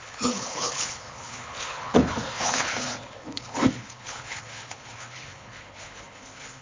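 Scuffing and knocks close to the microphone, the loudest a sharp thump about two seconds in, with another about three and a half seconds in.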